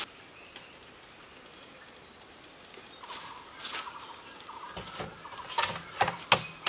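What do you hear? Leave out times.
Hollow bamboo poles knocking and clattering against each other as they are handled and fitted into a bamboo frame. The knocks come irregularly.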